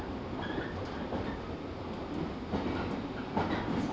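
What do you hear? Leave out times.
115 series 1000 subseries electric train (KuMoHa 115-1005) running, heard from inside the car.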